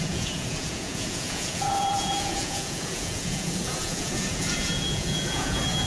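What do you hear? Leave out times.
Pallet production line running: the chain conveyor and automatic stacking machine give a steady mechanical noise.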